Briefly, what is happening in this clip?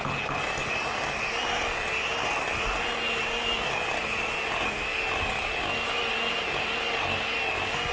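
Electric hand mixer running steadily at one speed, its beaters creaming butter and sugar in a glass bowl, with scattered light clicks and knocks.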